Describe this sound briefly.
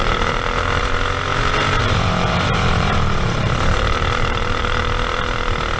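Dirt-track racing kart engine running hard at high revs, heard from on board.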